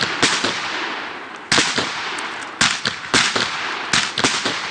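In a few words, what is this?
firework cake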